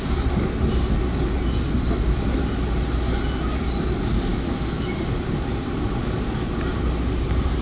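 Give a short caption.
Steady running noise inside a moving Bombardier MultiLevel commuter coach: a low, even rumble of the wheels on the rails with no distinct knocks or breaks.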